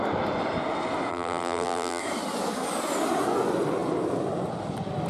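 Dassault-Dornier Alpha Jet's twin Larzac turbofans running hard in a display flypast, a steady loud jet rush with a high whine that slides down in pitch about halfway through as the aircraft pulls away.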